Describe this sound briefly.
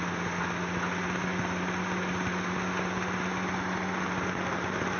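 Small petrol engine driving a belt-driven chopper/grinder mill under load, a steady engine drone over the grinding noise of material going through the mill.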